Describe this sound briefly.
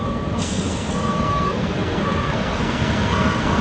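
Hi-rail maintenance truck running on the rails toward the listener, its engine and wheel noise growing steadily louder as it comes close.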